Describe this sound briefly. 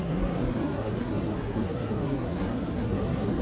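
Steady low rush of churning, foam-covered river water below a concrete wall, with wind buffeting the microphone.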